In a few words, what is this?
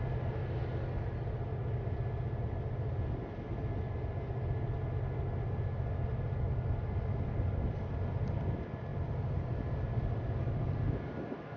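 diesel locomotive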